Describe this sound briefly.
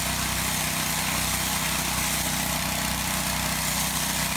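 Makita EHW200 engine-driven high-pressure washer running steadily under load, its small engine humming beneath the hiss of the high-pressure water jet spraying onto asphalt.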